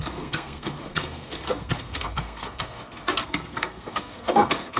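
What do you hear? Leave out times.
Sponge mop scrubbing back and forth over a ceramic tile floor, making a quick, irregular run of clicks and knocks with each stroke.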